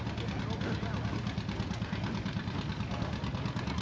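Steam traction engine running steadily with a fast, even beat over a low rumble, belted to a threshing machine at work.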